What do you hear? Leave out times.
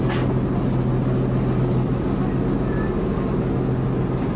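A lake passenger ship's engine running with a steady low drone.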